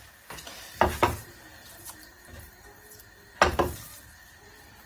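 Kitchen things knocking as they are handled at the stove and counter: two short clatters about two and a half seconds apart, each a quick double knock.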